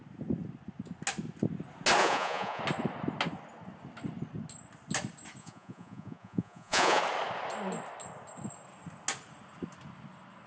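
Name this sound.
pistol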